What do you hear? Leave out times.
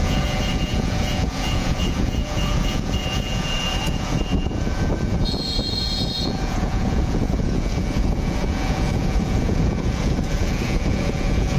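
Street traffic heard from an open vehicle on the move: a steady rumble of road and wind noise.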